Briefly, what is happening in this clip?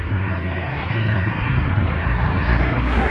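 Street traffic heard while moving along a narrow city street.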